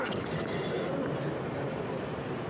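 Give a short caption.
Radio-controlled monster trucks running on a dirt track: a steady whir of electric motors, gearing and tyres on the dirt.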